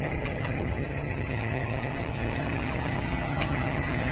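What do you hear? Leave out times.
Medium bus's diesel engine idling steadily.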